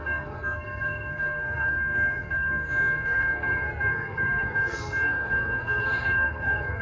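Railroad grade-crossing warning bell ringing steadily as a train approaches, over a low rumble.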